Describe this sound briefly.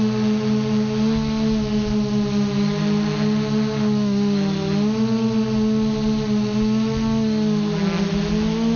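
Electric motors and propellers of a Y6 hexacopter droning steadily, their pitch wavering up and down as the throttle shifts, with a thin high whine over it. Heard up close from the camera mounted on the craft.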